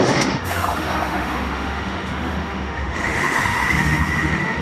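Mercedes-Benz O405 city bus's diesel engine running steadily, heard from inside the passenger cabin. Loud street noise drops away about half a second in. A steady high whine comes in about three seconds in and lasts nearly two seconds.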